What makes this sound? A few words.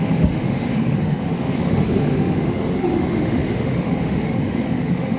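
train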